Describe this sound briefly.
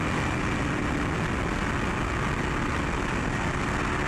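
Yamaha R1M sportbike's crossplane inline-four through an SC Project exhaust, running at highway speed and pulling through the gears, its pitch climbing slowly several times over, under a steady rush of wind noise.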